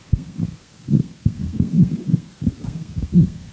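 Handling noise from a handheld microphone being picked up off a table: an irregular string of dull low thumps and rumbles.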